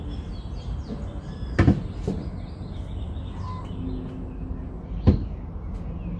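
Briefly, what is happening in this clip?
Birds chirping faintly over a steady outdoor background hiss, with a few sharp knocks.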